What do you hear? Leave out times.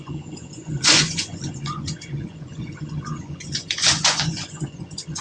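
White plastic water-pipe elbow fittings being pushed and worked into place by hand.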